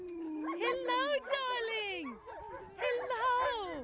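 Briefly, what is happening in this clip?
Several harnessed sled dogs, Alaskan Malamutes and huskies, howling and yipping over one another in long calls that slide up and down in pitch.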